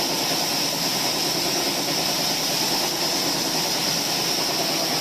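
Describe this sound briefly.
Horizontal band sawmill running, its band blade and belt-driven wheels making a steady mechanical noise with a high whine.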